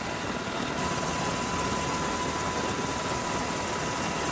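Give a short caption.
Military helicopter in flight heard from on board: a steady rush of rotor and engine noise with a constant high turbine whine.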